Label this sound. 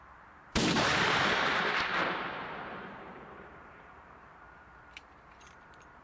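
rifle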